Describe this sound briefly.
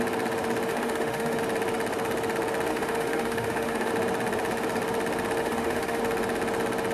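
Film projector running: a steady mechanical whirr and clatter with an even hum, unchanged by the cuts in the picture.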